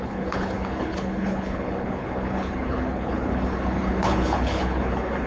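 Steel serving spoon scooping rice and clinking against the dishes: a sharp clink about half a second in and two more about four seconds in, the first of those the loudest. A steady low hum runs underneath.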